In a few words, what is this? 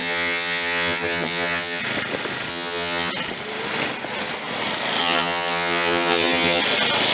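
riding mower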